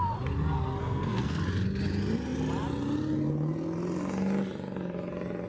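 Car engine accelerating, its pitch climbing steadily for about three seconds, then dropping back near the end. The sound cuts in abruptly just after the start.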